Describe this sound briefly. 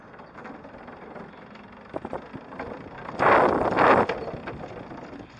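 Riding noise of a SoloWheel Glide3 (InMotion V8) electric unicycle rolling along a boardwalk and path: a steady rush of wind and tyre noise on the microphone.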